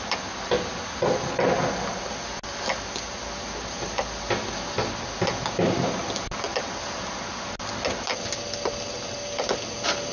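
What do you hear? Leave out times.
Footsteps on a hard surface.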